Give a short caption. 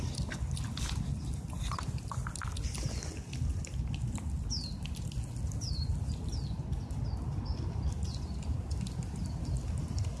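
Fox squirrel chewing a peanut close up: small crunching clicks.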